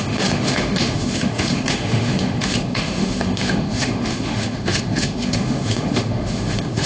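Tarot cards being shuffled by hand: a continuous run of irregular quick card flicks and slaps.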